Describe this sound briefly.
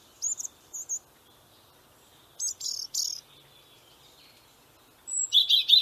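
Small birds chirping and singing.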